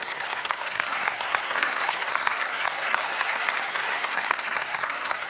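Large audience applauding, a steady dense clapping of many hands that holds at an even level throughout.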